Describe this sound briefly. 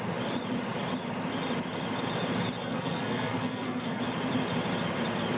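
Semi truck cruising at highway speed, heard from inside the cab: a steady drone of the diesel engine and tyre roar on the pavement, holding an even level throughout.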